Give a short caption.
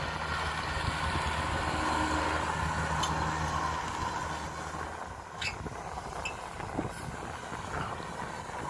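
Kubota DC-105X combine harvester running as it drives closer, a steady diesel engine hum with machinery noise that grows louder.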